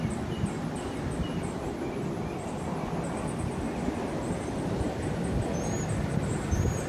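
Outdoor summer ambience: a low, uneven rumbling noise with faint high chirps repeating about three times a second, and a few short higher curved notes in the second half.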